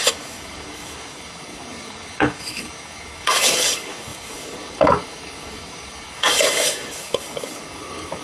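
Spoon and mugs clinking while coffee is made: four sharp clinks spaced a second or so apart, some followed by a short scrape, with a brief rustle at the start.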